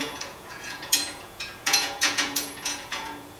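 Steel forging tools clanking against each other and the steel tool rack as one is lifted out. A few sharp metallic clanks with short ringing come about half a second in, and a quick cluster follows around one and a half seconds in.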